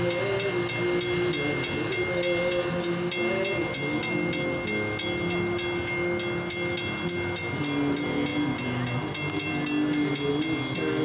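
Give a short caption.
Metra bilevel passenger coaches rolling past over a grade crossing: a steady rumble of wheels on rail with wavering whining tones, and a repeating ring that fits the crossing bell.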